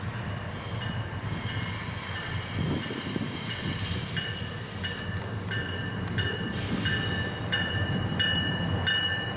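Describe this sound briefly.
A train rolling past at close range: the steady rumble and rattle of its cars on the rails.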